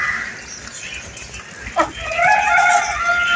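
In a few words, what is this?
rooster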